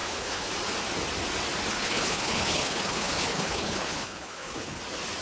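Steady rushing noise of wind and sea while under sail: an even hiss with no distinct events, dropping a little in level about three and a half seconds in.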